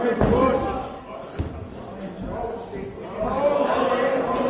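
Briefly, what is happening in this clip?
Voices shouting in the crowd.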